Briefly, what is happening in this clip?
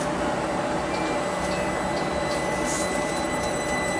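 London Overground class 378 Electrostar electric multiple unit running past, with a steady high tone and its traction-motor whine rising in pitch as it gathers speed.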